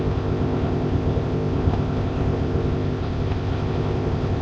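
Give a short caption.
Caterpillar 140H motor grader's diesel engine running steadily as the machine travels along a dirt road, heard from on the machine: a constant low drone with no change in speed.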